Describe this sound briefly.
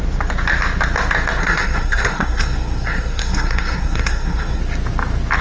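Tarot cards being shuffled and handled.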